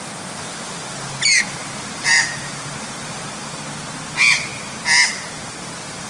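Australian magpie calling: four short, harsh calls in two pairs, the first pair about a second in, the second about four seconds in.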